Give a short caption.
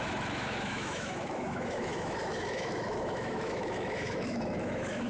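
Old Ariens snow blower's small Tecumseh engine running steadily, loud and close.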